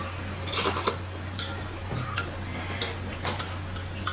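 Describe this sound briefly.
Tableware clinking while a spoon stirs in a glass cup and chopsticks work a paper cup of noodles.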